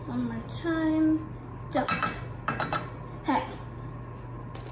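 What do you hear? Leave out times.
A plastic measuring spoon knocking against a saucepan as spoonfuls of cornstarch are tipped in.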